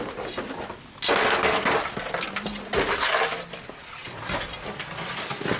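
Stone and gritty sand being handled: a loud rough crunching scrape about one and a half seconds in, a shorter one about three seconds in, and scattered knocks in between.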